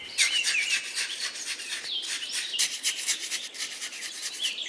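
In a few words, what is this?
motor, birds, trowel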